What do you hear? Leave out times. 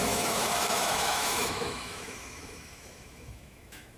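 Hot forged steel hook quenched in a tub of water.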